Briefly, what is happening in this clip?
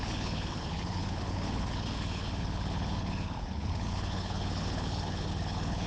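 Off-road buggy engine running under throttle while the buggy is driven over rough grass and a dirt track, with road and wind noise.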